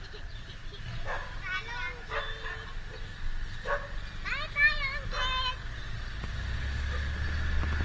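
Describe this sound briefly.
A motorbike riding along a street.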